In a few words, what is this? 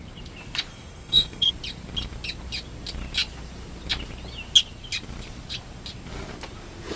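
bird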